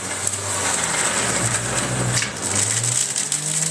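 Electric centrifugal juicer running noisily, its motor whining as orange pieces are pushed down the feed chute and shredded. The motor's pitch wavers under the load, then rises and steadies near the end.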